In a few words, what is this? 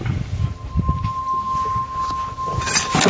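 waves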